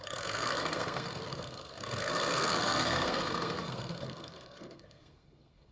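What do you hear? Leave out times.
A small machine running fast in two runs with a brief break between them.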